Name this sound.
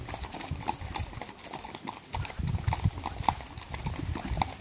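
horse hooves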